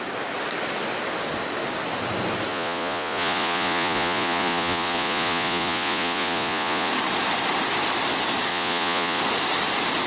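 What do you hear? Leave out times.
Atlantic surf breaking and washing over a rocky shore, a continuous rushing of waves.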